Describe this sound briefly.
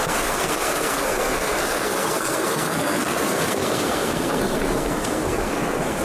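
Small sea waves breaking and washing over shoreline rocks.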